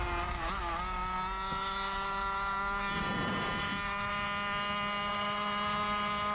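Zenoah G290RC two-stroke engine with a DDM Racing Dominator expansion pipe, driving a Goped Sport scooter at a steady cruising speed. Its pitch dips briefly about half a second in, then holds steady.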